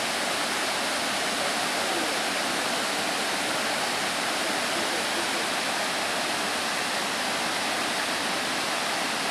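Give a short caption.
A waterfall pouring over rock ledges, a steady, unbroken rush of falling water.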